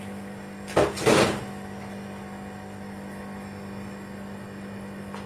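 Two quick clanks of kitchen utensils against cookware about a second in, the second much louder and briefly ringing, over a steady low hum.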